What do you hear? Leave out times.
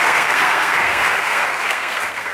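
Large audience applauding steadily.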